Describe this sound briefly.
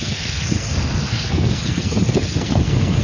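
Steady rushing noise of a car driving on a rain-soaked road in heavy rain: a hiss of rain and wet tyres with wind rushing past.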